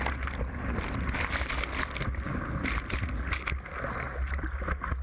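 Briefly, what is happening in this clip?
Water rushing and sloshing along the hull of a surfski as it surfs breaking waves, with frequent sharp splashes of spray hitting the bow-mounted camera over a steady low rumble.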